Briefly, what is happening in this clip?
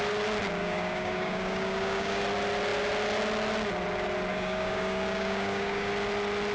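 Onboard sound of a Tiga SC84 Sports 2000 racer's 2-litre Ford four-cylinder engine at full throttle, loud and close. The pitch climbs slowly as the car pulls.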